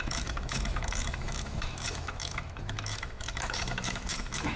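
Hand ratchet wrench clicking in quick, even strokes as a bolt holding the outboard's lower unit (gearcase) is backed out.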